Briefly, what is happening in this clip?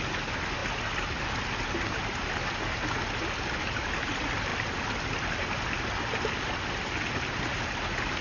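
Heavy mountain stream running, a steady, unbroken rush of water.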